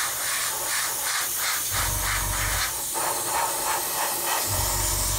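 Airbrush spraying heavily thinned paint with compressed air, a steady hiss.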